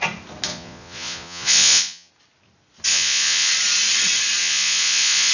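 Compressed air from an air hose rushing into a truck tire through a valve stem with its core removed, to seat the tire's bead: a few small clicks as the chuck goes on and a short burst of air, then a loud, steady hiss.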